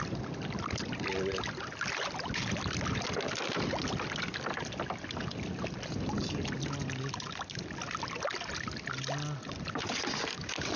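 Raw oyster shells clicking and scraping as they are handled and rinsed, with water from a plastic bottle splashing over an opened oyster, over a steady rushing background.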